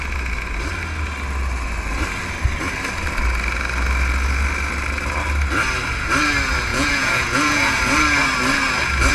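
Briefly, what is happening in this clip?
Motorcycle engines in a group ride, heard from a rider's own bike, with wind rumble on the microphone.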